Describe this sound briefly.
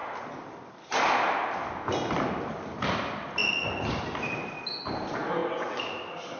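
Badminton rackets hitting a shuttlecock in a rally.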